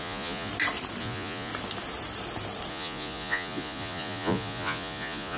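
Bread fingers in gram-flour batter deep-frying in hot oil: a steady sizzle with scattered sharp pops and crackles.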